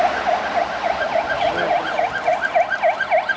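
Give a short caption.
Siren of a Star 8.157 fire engine on an emergency run.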